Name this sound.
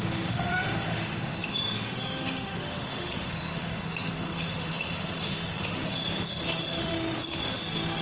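police siren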